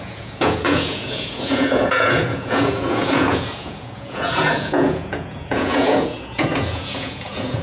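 Cookware knocking and scraping: a lidded pot is lifted off the stove and set down on a tawa over a karai. There is a string of short, irregular clanks and scrapes, about one a second.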